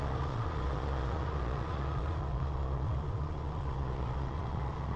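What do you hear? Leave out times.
Motorcycle on the move in city traffic: a steady low rumble of engine, wind and road noise, with the engine note drifting gently up and down in pitch a few times.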